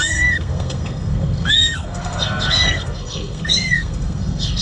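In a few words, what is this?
kitten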